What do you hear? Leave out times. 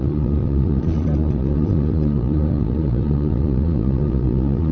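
Jet airliner engines at climb power, heard from inside the cabin over the wing: a loud, steady roar with a faint high whine above it.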